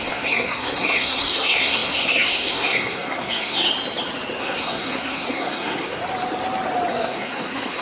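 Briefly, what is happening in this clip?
Birds chirping over a steady sound of running water.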